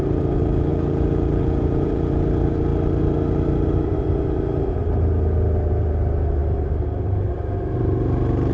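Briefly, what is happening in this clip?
2024 Honda NC750X's 745 cc parallel-twin engine and exhaust running under way at a steady cruise.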